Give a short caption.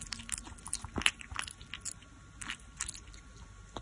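Hedgehog chewing a boiled quail egg: a steady run of small, quick chewing clicks from its jaws.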